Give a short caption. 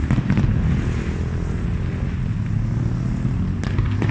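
Aerial fireworks display.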